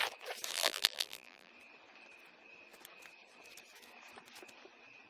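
Crinkling and rustling for about two seconds, then a faint steady high-pitched tone.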